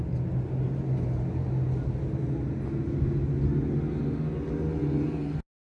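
A vehicle engine running steadily, a low even hum with a higher drone growing stronger about halfway through; the sound cuts off abruptly near the end.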